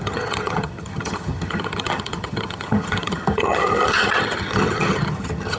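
Screwdriver backing a screw out of a plastic ceiling mounting bracket: a run of small clicks, ticks and scrapes, with a louder cluster of clicks and rattles about four seconds in.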